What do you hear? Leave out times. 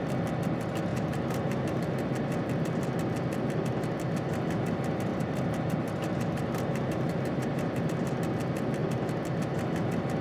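Diesel engine of a Dr12 locomotive running steadily, heard from inside the cab while the train moves slowly.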